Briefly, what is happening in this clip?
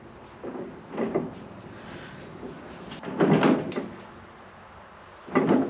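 Clunks and knocks of a finish mower's PTO driveshaft yoke being worked onto a Ford 8N tractor's PTO shaft, whose locking pin is a little stuck.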